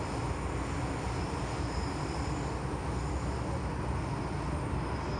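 Steady rumble and rail noise of a moving MTR metro train heard from inside the passenger carriage, with a thin high whine that fades near the end.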